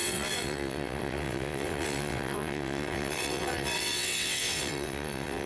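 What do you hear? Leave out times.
Union Pacific freight train of empty rock gondola cars passing, with the diesel locomotives running and the cars rumbling over the rails.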